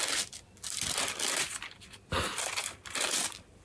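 Thin Bible pages rustling as they are leafed through, in about four quick bursts of page turning.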